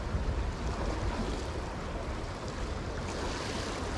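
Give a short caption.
Small waves washing against shoreline rocks, with wind rumbling on the microphone.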